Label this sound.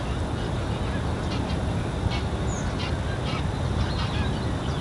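goose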